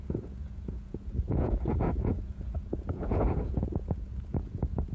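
A relaxed cat purring close up: a low throbbing rumble, with soft irregular clicks and rustles that bunch up about one and a half to two and a half seconds in and again around three and a half seconds.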